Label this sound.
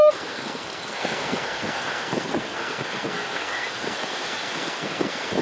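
horn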